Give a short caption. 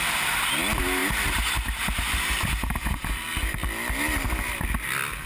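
Motocross dirt bike engine revving hard up and down through the gears, heard from a camera on the rider.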